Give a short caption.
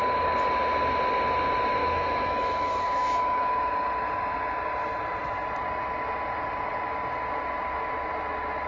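Tram D-80 CB radio's speaker putting out a steady 1 kHz test tone through heavy receiver hiss. It is a weak generator signal held near the receiver's 12 dB SINAD sensitivity point.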